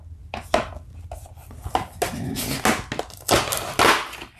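A metal Blu-ray steelbook case being handled and turned over: a handful of sharp clicks and knocks with rubbing and sliding in between, the two loudest knocks near the end.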